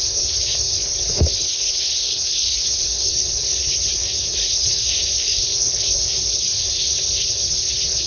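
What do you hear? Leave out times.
Cicadas droning in a steady, high, continuous hiss.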